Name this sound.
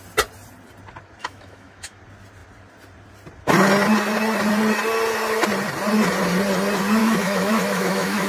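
blender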